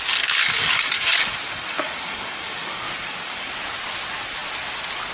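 A food wrapper crinkling in short bursts for about two seconds as a pastry is taken from it.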